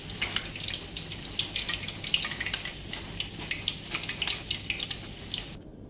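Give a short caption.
Gemat dough balls deep-frying in a pan of hot oil, crackling and sizzling as they are turned.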